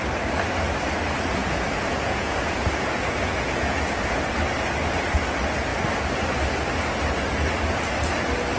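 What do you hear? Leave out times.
A steady, even rushing noise with no breaks or distinct strokes, like falling rain or flowing water.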